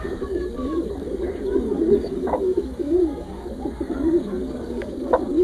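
Domestic birds calling softly: a steady run of low, wavering coo-like calls, with a few faint, short, higher peeps.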